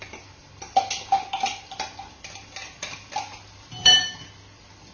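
Utensil scraping and knocking in a white bowl, in irregular strokes that each ring briefly. About four seconds in comes one sharp, bright clink, the loudest sound.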